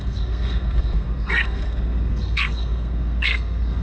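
A crow cawing three times, about a second apart, each caw short and harsh, over a steady low background rumble.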